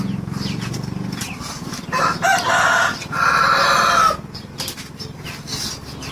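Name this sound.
rooster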